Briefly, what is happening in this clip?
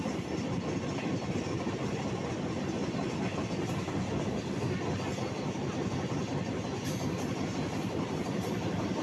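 Passenger train running along the track, heard from its open carriage window: a steady rumble of wheels on the rails.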